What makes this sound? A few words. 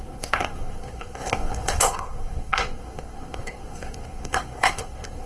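flashlight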